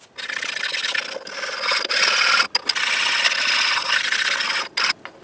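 A sharpening stone rubbed over the metal angle plate, stoning off a burr that is suspected of making the plate rock on the milling table. The rubbing runs steadily, with a brief break near the middle, and ends in a couple of short strokes.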